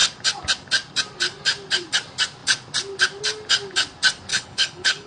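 Frylight cooking oil spray pumped over and over: a rapid run of short, even spritzes, about four a second.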